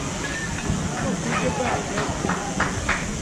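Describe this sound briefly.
Indistinct voices of spectators and players at a youth baseball field, talking and calling out faintly, with a couple of brief sharp knocks.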